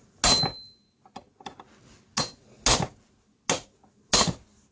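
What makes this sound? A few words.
hammer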